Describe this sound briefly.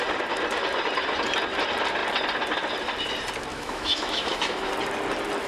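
Burning brush and small conifers crackling over a steady rushing noise, a low-intensity backburn lit by a drip torch.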